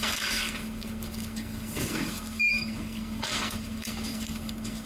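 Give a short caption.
Light clicks and taps of a phone's plastic inner cover and small parts being handled and pressed into place.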